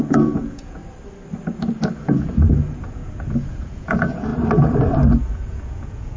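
Irregular knocks, clicks and rattles of a compound bow being handled as it is readied to shoot, heard through a camera mounted on the bow itself.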